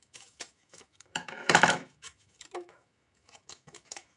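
Scissors snipping open a paper packet in short cuts, with paper rustling in the hands. There is a louder burst of rustling about one and a half seconds in.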